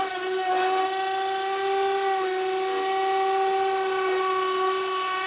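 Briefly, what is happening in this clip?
Parkside PAEXS 20-Li A1 cordless orbital sander sanding OSB board, with a vacuum hose drawing off the dust: a steady high-pitched whine that wavers slightly a few times.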